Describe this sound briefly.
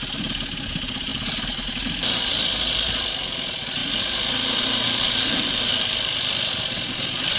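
Yamaha WR450 single-cylinder four-stroke dirt bike engine running at low revs as the bike is ridden down a dirt trail.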